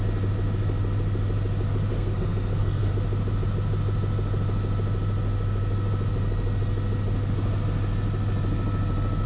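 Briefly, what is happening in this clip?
Helicopter in flight heard from inside the cabin: a steady, loud drone of rotor and engine with thin, steady whining tones above it.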